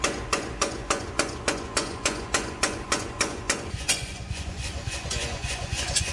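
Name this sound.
hammer on anvil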